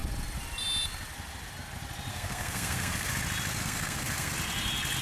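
Motorcycle engine running with an even pulsing beat, getting louder from about one and a half seconds in.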